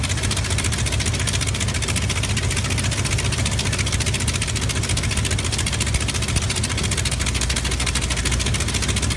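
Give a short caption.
Yak-52's nine-cylinder Vedeneyev M-14P radial engine idling steadily with its propeller turning; the engine is newly installed.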